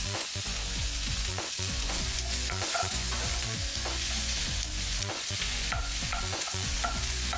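Onion and carrot slices sizzling in hot oil in a nonstick frying pan, with a wooden spatula scraping and tapping the pan as they are stirred.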